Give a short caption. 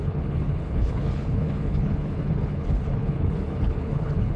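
Lockheed TU-2S jet's General Electric F118 turbofan running: a high whine with several overtones falls slowly in pitch over a low hum.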